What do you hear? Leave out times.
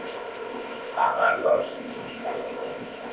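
A colony of honeybees buzzing steadily in large numbers, stirred up by the hive being opened and smoked.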